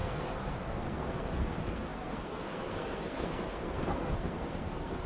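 Sea waves washing and surging against rocks, with some wind on the microphone.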